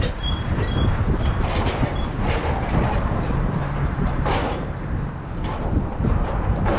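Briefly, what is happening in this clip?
A vehicle engine running steadily at idle, with many irregular knocks, clicks and metallic rattles over it.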